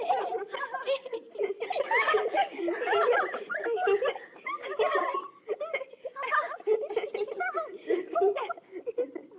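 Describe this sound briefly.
High-pitched voices laughing and giggling in a continuous stream, without clear words.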